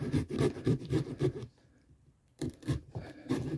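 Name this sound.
pumpkin carving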